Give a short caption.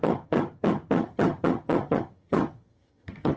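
Shoemaker's hammer tapping a taped leather back seam flat.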